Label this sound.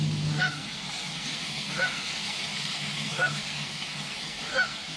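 goose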